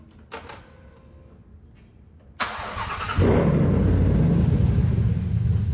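Ford 5.2-litre cross-plane-crank V8 started after sitting unused for a long time: the starter cranks briefly, the engine catches about three seconds in and runs loud at idle, easing slightly near the end. A small click comes about a second before the cranking.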